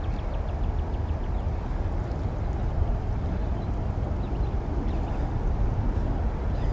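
Steady low rumble of wind buffeting the camera microphone, with a few faint bird chirps.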